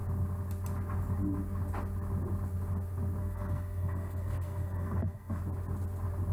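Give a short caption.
Steady low electrical hum on the recording, with a few sharp computer-mouse clicks.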